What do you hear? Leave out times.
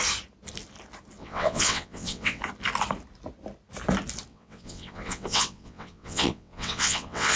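Close-miked eating sounds: a man biting and chewing noodles, pickled cucumber and a sausage roll in pastry, with a quick run of small crisp clicks.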